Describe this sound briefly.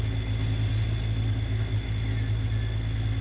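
Semi truck's diesel engine idling steadily, a loud, even low hum with no change in speed.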